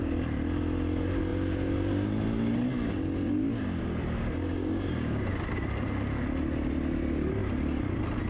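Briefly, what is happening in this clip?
Dirt bike engine under way, its pitch rising and falling again and again as the throttle is opened and eased off.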